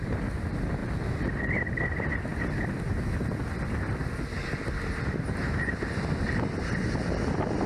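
Strong wind buffeting the microphone over the distant running of an Airbus A321neo's CFM LEAP-1A turbofans as the jet rolls slowly along the runway. A faint high tone comes and goes twice.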